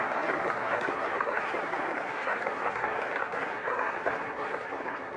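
A large crowd applauding steadily, clapping that eases off slightly toward the end.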